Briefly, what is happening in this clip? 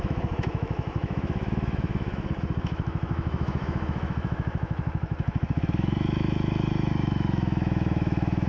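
Motorcycle engine running while riding, its pitch shifting up and down in steps through the ride.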